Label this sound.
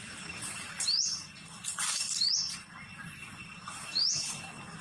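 bird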